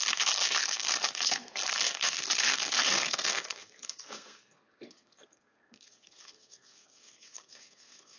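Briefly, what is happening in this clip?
Foil trading-card pack torn open by hand.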